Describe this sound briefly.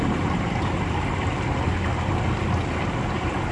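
Steady running and trickling water from an aquaponics fish tank's circulating flow, with a low rumble underneath.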